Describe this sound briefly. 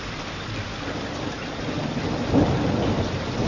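Steady heavy rain with low rolling thunder that swells and fades over and over.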